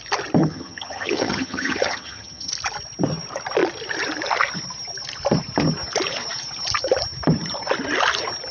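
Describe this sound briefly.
Wooden canoe being paddled: irregular paddle strokes swishing and splashing in the water, with a few sharp knocks. A thin, steady high whine runs underneath.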